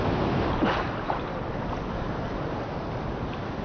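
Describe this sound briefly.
Sea waves breaking and washing in the surf, with wind on the microphone.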